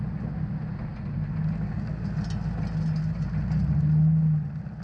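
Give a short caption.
Truck engine and rear-mounted Salt Dogg SHPE2000 V-box salt spreader running while the truck drives, spreading salt.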